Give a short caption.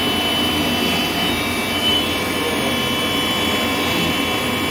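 HOMAG PROFI BMG211 CNC machining center's router spindle running at speed with a steady high whine over the machine's hum.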